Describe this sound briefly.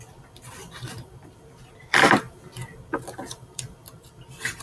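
White paper strips being creased and folded back and forth by hand.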